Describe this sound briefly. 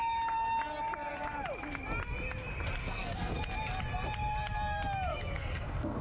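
Steady wind and tyre noise on a camera mounted on a racing bicycle climbing among other riders.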